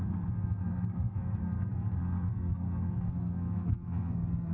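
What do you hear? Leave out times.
Sea-Doo personal watercraft engine running at speed.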